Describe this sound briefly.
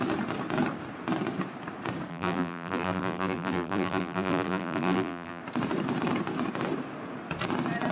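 Aerial fireworks display: a rapid, near-continuous barrage of shell bursts and crackling, coming in clusters with short lulls between them.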